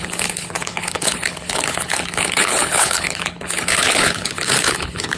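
Brown paper bag crinkling and rustling in the hands as it is opened, a run of irregular crackles.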